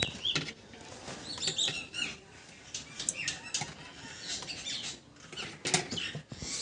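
Aluminium wire being bent and handled as a wire frame is shaped, giving scattered clicks, ticks and light rattling.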